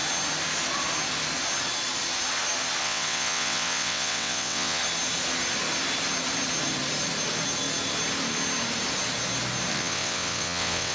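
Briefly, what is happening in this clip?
HK450GT Pro 450-size flybarless electric RC helicopter hovering: a steady high whine from the motor and drive over the rotor blades' whoosh, the rotor note wandering a little in pitch as it holds the hover.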